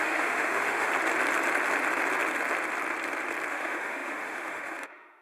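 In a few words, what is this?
crowd chatter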